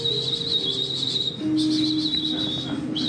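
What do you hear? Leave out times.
A loud, high-pitched warbling whistle in three blasts.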